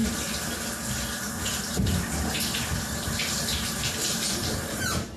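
Kitchen tap running steadily, then shut off abruptly about five seconds in. There is a single knock about two seconds in.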